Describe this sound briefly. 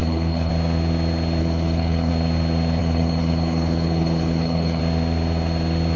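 Cessna 177 Cardinal's engine and propeller droning steadily in flight, heard inside the cabin.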